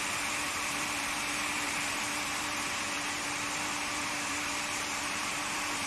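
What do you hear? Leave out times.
Induction heat-treatment line for oil casing pipe running steadily: a constant machine hum with a steady low tone over an even hiss.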